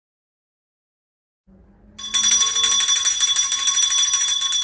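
A bell ringing with rapid, continuous strikes for about two and a half seconds, starting a little past two seconds in and cutting off suddenly near the end.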